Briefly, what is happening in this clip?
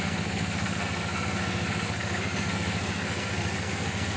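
Band sawmill running steadily while its blade cuts lengthwise through an old, barkless teak log. The steady machine drone holds unchanged throughout.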